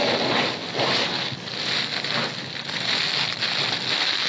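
Clear plastic packaging crinkling and rustling in uneven swells as plastic-bagged hijabs are handled and pulled apart, with a few small clicks.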